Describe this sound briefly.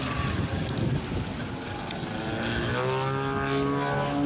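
Hand-built 500cc flat-four petrol engine and propeller of a 55% scale radio-control Yak 54 aerobatic plane in flight.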